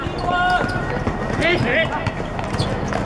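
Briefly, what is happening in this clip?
Players on a football pitch shouting short calls to each other during play, with scattered sharp knocks from the ball being kicked and from running feet.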